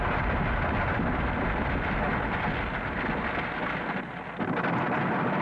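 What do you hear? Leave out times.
Loud, continuous rumbling, rushing noise.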